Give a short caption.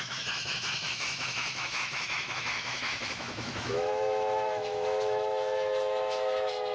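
Steam locomotive whistle blowing a long blast, a short one and another long one, the close of a grade-crossing signal.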